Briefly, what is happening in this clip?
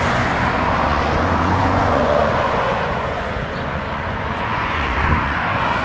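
Road traffic passing on a highway: a steady rush of tyre and engine noise with a low rumble underneath, swelling and easing slowly.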